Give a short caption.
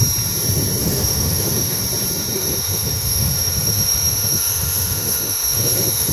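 T-Rex 450 electric model helicopter hovering: a steady high-pitched whine from its motor, gears and rotor, wavering slightly in pitch.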